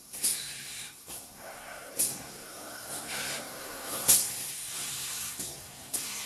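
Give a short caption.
Automated wiring-harness assembly machinery working: pneumatic cylinders and valves give repeated short hisses of exhausting air and sharp clicks over a steady machine background.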